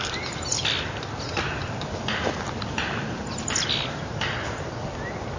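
Footsteps crunching through dry leaf litter at a steady walking pace, one step about every two-thirds of a second, with a few faint high bird chirps.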